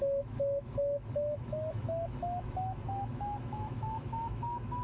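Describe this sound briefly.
Glider's audio variometer tone sliding slowly up to a high pitch.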